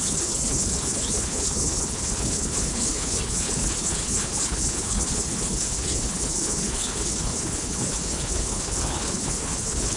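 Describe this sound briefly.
Steady high insect trilling, like meadow crickets or grasshoppers, over a low steady rush of falling water.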